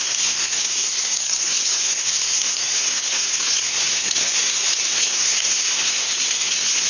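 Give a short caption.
Heavy rain pouring steadily, a dense even hiss.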